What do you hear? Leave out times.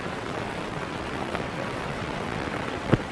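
Steady hiss from a blank, missing-audio stretch of an old film soundtrack transfer, broken by four sharp pops.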